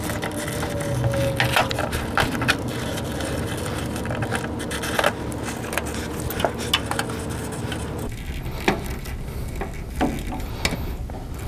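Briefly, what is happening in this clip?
Stranded SJ cable being cut and stripped with hand tools: scattered sharp snips and clicks of cutters and strippers, and scraping as the jacket and insulation are worked off with a knife, over faint room hum.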